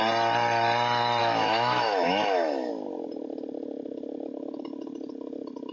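A Stihl MS 381 two-stroke chainsaw runs at full throttle while ripping lengthwise along a big log, its pitch wavering under load. A little after two seconds in, the pitch dips and rises, then the engine falls back to a steady idle.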